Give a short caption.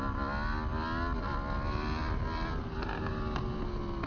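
Aprilia Tuono V4 1100's V4 engine revving hard at full throttle for a wheelie.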